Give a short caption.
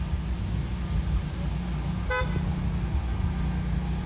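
Low, steady rumble of jet aircraft engines from a formation flying in the distance, swelling and easing.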